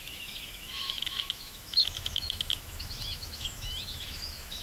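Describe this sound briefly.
Small songbirds singing and calling: scattered short, high chirps and quick trills.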